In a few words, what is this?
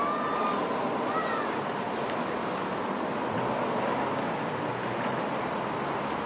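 child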